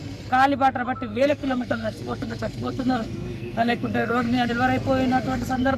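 A woman speaking Telugu without pause, over a steady low hum in the background.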